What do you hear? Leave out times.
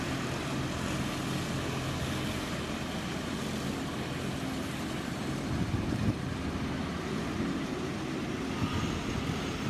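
Construction machinery engines running steadily.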